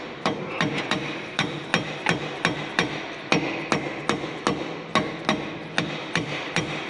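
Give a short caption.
Rubber mallet tapping a cylinder liner down into a Fendt tractor engine block, a tight fit.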